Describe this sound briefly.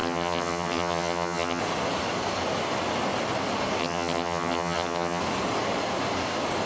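Poultry processing line machinery running: a loud, steady, unbroken rush of noise with no distinct rhythm or knocks.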